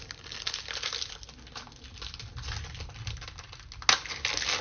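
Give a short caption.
Donruss Optic football card packs being torn open by hand, their wrappers crinkling and tearing in irregular bursts.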